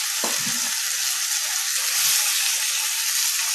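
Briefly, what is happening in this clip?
Greens and tofu sizzling steadily as they are stir-fried in a nonstick wok, with the spatula stirring. There are a few short knocks against the pan.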